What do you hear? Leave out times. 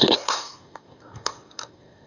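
Sharp plastic and metal clicks from handling a Master Lock Select Access 5400 key safe and its spring-loaded shackle release catch.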